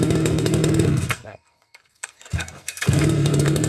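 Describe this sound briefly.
Kioritz RM311 brush cutter's 31cc two-stroke engine running steadily.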